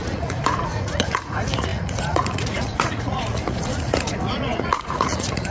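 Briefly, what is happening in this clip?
Pickleball paddles striking plastic balls: sharp, irregular pops from this and neighbouring courts, over faint chatter.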